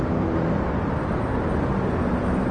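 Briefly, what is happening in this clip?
Jet engine roar of a Boeing 777-300ER's GE90-115B engines as the airliner passes: a steady low rumble that slowly grows louder.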